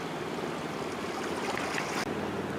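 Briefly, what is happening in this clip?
Calm sea water lapping gently against rocks and a stone harbour wall, a steady soft wash.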